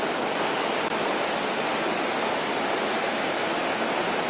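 Steady rushing noise at a railway platform beside an E231-500 Yamanote Line train, with no distinct events.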